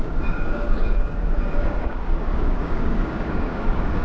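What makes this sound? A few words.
tram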